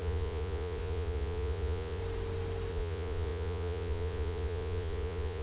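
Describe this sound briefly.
A faint steady drone: one pure tone held at a single pitch over a low hum.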